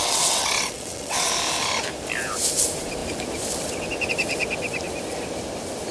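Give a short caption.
Bushveld daytime ambience: scattered short bird calls over a steady low background hiss.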